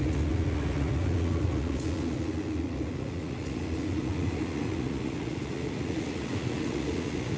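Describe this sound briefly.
Diesel locomotive of an express train pulling into a station.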